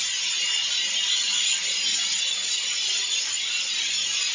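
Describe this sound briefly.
Steady hiss, even in level throughout, with a fine grainy texture and no pitch.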